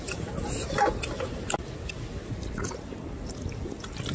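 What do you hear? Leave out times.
A man chewing a mouthful of noodles, with a few light clicks of wooden chopsticks against a stainless steel pot.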